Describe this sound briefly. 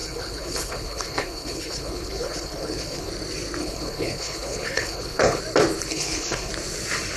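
Night ambience with a steady high chirr of crickets, under soft footsteps at a slow walking pace.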